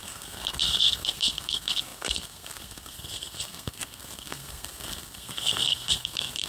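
Quick clicks and scrapes of a hydraulic master cylinder being handled as a band is worked off it. They come in two bursts, one from about half a second in ending in a sharper click, and another around five and a half seconds in.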